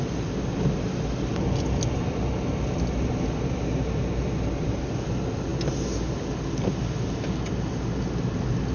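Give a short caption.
Car driving up a paved mountain road, heard from inside the cabin: a steady low rumble of engine and tyres.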